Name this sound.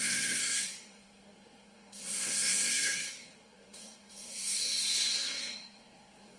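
wood lathe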